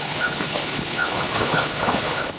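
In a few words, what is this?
animal call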